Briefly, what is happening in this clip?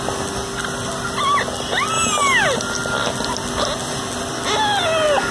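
Newborn kittens mewing faintly.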